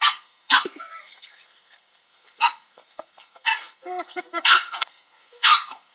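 Shih-tzu puppy barking: about seven short, sharp, high-pitched barks spaced irregularly over several seconds.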